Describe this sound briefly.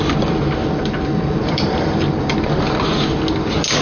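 Hard plastic parts of a large Mastermind Creations Feral Rex combiner figure clicking and knocking as it is handled and repositioned.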